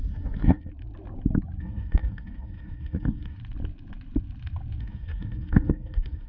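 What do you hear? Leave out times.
Muffled underwater sound picked up by a diver's camera.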